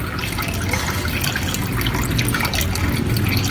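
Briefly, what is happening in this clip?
Distilled water pouring in a thin stream from a plastic gallon jug into a car radiator's filler neck, a steady trickle and splash of water into water.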